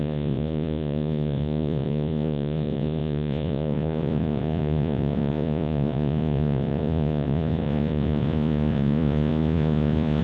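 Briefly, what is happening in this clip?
Cessna 208B Caravan's turboprop engine and propeller running loud and steady.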